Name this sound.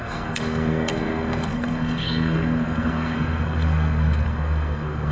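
engine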